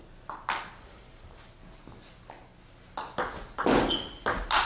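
Table tennis rally: the ball clicking off the rubber paddles and bouncing on the table, a quick run of sharp ticks starting about three seconds in, the loudest near four seconds. One faint tick comes earlier, about a second in.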